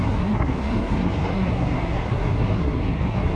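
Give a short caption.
Steady rush of wind over the microphone on a road bicycle descending at speed.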